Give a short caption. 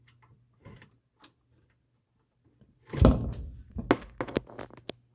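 Irregular knocks, clicks and rustling as audio cables are handled and RCA plugs are pushed onto metal RCA jacks.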